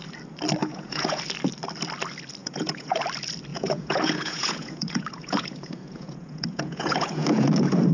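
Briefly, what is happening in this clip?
A hatchet chopping a hole through thin lake ice, about 2 inches thick.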